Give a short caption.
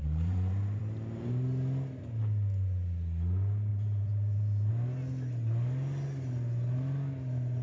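Lifted Jeep's engine revving up and down over and over under load as it crawls up a rocky climb.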